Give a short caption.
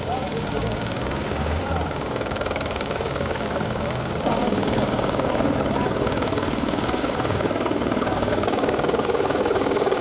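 Helicopter rotor and engine noise, with a steady low beat in one stretch, and people's voices at times.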